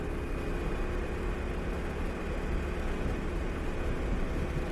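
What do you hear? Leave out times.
Steady road and wind noise while riding along a street, with a vehicle motor running underneath.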